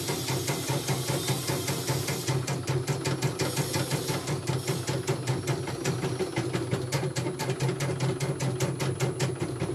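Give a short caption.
CNY portable embroidery machine stitching a design: a fast, even needle rhythm over the hum of its motor, running smoothly on test.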